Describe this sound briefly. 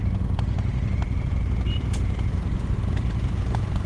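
Honda Africa Twin Adventure Sports parallel-twin engine running under way on a gravel track, with tyres crunching over the stones. The engine note climbs as the bike pulls harder.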